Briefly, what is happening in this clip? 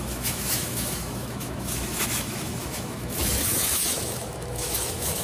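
Plastic blister packs and school supplies being handled.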